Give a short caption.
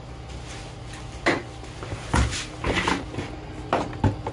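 Brackets, screws and a plastic bug deflector visor being handled on a workbench: several separate knocks and clicks.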